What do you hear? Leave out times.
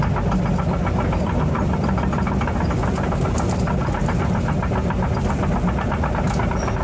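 Excavator's diesel engine running steadily at a constant pitch, with a fast, even pulsing.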